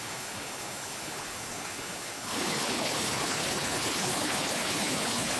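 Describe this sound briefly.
Waterfall cascading over rocks.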